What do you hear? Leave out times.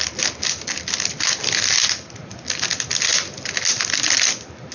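DaYan GuHong Pro 3x3 speedcube, the 56 mm spring version, being turned rapidly through a timed solve: fast runs of clicking, rattling plastic layer turns, broken by three brief pauses.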